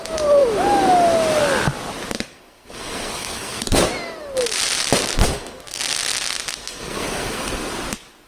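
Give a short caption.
Aerial fireworks going off.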